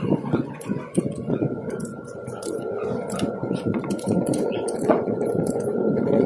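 Socket ratchet clicking and steel tools clinking on a Honda Wave 125's cylinder head as its nuts are run down, in short irregular clicks. A faint steady whine runs in the background, and a broader noise swells near the end.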